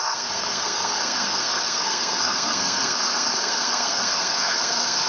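Steady high-pitched hiss of outdoor background noise, changing slightly in character less than half a second in.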